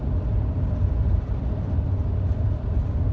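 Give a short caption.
Motorhome driving at speed, heard from inside the cab: a steady low drone of engine and road noise.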